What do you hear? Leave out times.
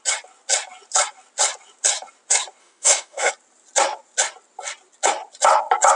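Kitchen knife chopping fresh parsley on a wooden cutting board.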